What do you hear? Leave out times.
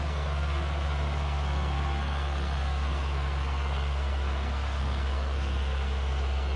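Preet 6049 tractor's diesel engine running steadily under load as it pulls a harrow through tilled soil: a loud, low, even drone.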